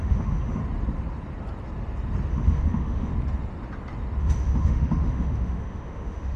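A light rail tram running past with a heavy, steady low rumble, over an even hiss of rain.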